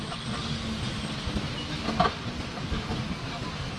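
Diesel engines of several tracked excavators running with a steady drone, and a single sharp knock about two seconds in.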